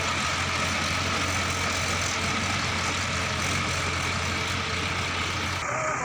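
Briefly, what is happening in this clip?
Diesel engines of tractors and loaded trucks running on a muddy track, a steady low engine drone throughout.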